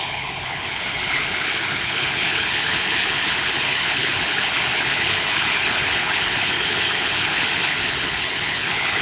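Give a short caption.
Handheld hot air gun blowing steadily to shrink heat-shrink tubing on wires.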